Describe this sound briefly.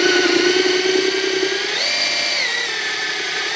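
Cordless drill driving a hole saw through a plastic kayak hatch cover: two long runs of the drill's motor whine.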